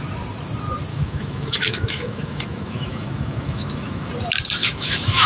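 A few short, sharp cracks and crunches of a macaque breaking open peanut shells and chewing, a couple about one and a half seconds in and a louder cluster near the end, over a steady high-pitched hum.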